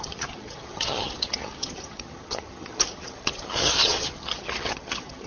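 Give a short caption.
A person biting and chewing hand-torn pieces of roast leg of lamb, with irregular crunches and clicks as cartilage is chewed.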